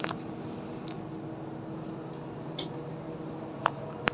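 A handful of short, sharp clicks and knocks as a tape measure is handled against the wooden planking inside a boat's hold, over a steady low hum.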